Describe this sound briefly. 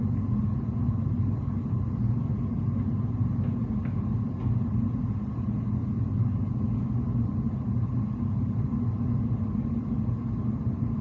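Steady low hum and rumble of a ship's bridge underway, from the vessel's machinery and ventilation.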